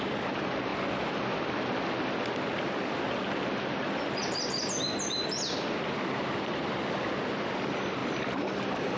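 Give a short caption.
Steady rush of shallow river water flowing over rocks.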